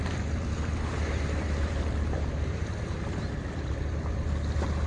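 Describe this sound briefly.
Wind blowing across the microphone, a steady low buffeting over an even wash of wind and sea, with a faint steady hum underneath.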